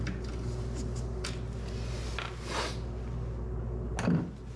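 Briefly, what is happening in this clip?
Scattered small clicks and knocks of hand work on the plastic push-in retainer plugs of a pickup's tail-light mounting.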